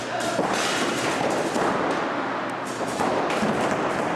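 Paintball markers firing in rapid, overlapping strings of sharp pops.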